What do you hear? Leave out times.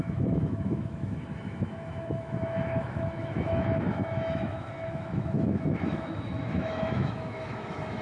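Airbus A320neo-family airliner on approach with its gear down, its jet engines making a steady whine that slowly falls in pitch as it passes, over a gusty low rumble.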